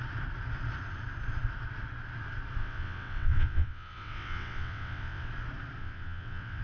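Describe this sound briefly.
Wind rushing over the microphone and a steady low rumble of tyres on asphalt as a road bicycle coasts fast downhill.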